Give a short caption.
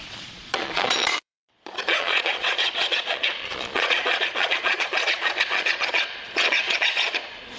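Hand file rasping on the edge of an aluminium part, in quick back-and-forth strokes.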